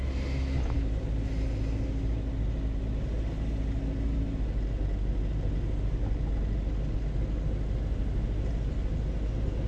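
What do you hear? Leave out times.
Car driving on a street, heard from inside the cabin: a steady low rumble of engine and tyre noise.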